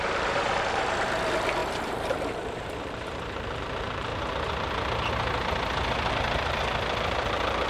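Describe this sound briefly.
Vintage tractor engines running steadily across a stubble field.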